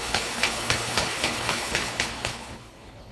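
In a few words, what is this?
hammer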